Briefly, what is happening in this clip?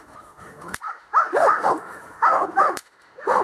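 Rottweiler barking repeatedly in bouts of several quick barks, agitated by a helper in protection training. A few sharp cracks sound between the bouts.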